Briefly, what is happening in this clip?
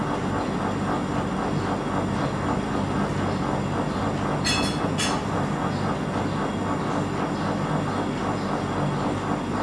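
A steady low rumbling drone.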